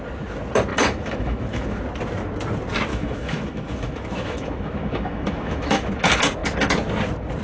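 Clunks and knocks from a fibreglass cockpit locker lid being lifted open and handled: two sharp knocks about half a second in and a quick cluster of them a little past halfway, over a steady low background.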